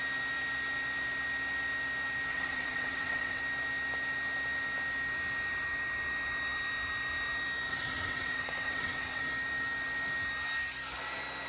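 Handheld hot-air dryer running steadily to heat-set freshly airbrushed paint on a crankbait: a steady high whine over rushing air, winding down near the end.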